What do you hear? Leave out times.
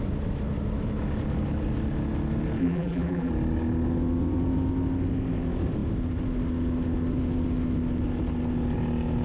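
BMW R1250GS's boxer twin running through an SC Project SC1-R GT exhaust under way.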